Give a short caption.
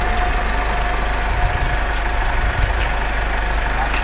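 Vehicle engine idling steadily, with a few faint clicks.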